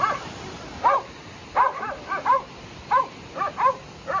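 A dog barking in quick, short, high yaps, about a dozen in uneven runs.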